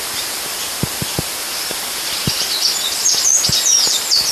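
Quick, high chirps of a bird over a steady hiss, in a run of calls from about halfway through to near the end, with a few soft ticks scattered throughout.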